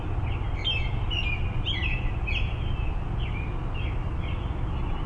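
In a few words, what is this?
songbird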